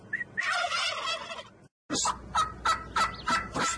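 Domestic turkey toms gobbling while strutting in display: one long rattling gobble, a brief cut-out of all sound about two seconds in, then a quick run of short gobbles from several birds.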